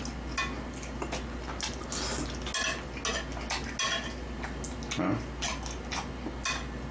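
Metal tongs clicking and clinking against metal cookware while picking pieces out of a pan of saucy braised chicken: scattered light taps, about a dozen, at an uneven pace. One brief, louder low sound comes about five seconds in.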